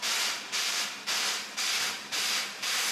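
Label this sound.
steam locomotive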